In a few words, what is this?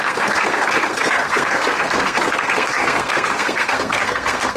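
applause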